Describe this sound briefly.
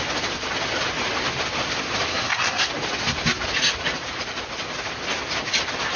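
Scattered sharp metallic clinks and knocks of hand tools and small steel brackets being handled at a steel bench and vise.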